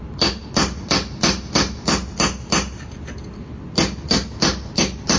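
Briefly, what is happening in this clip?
A hammer striking a mason's chisel held on a concrete paving stone, scoring a line to split the block.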